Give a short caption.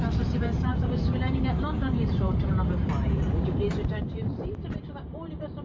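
Steady low drone of jet engines and airflow heard inside the cabin of an Airbus A319 airliner in descent.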